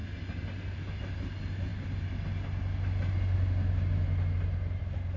Train Passing By Slow Medium Speed R to L
Multiple takes of a train passing by.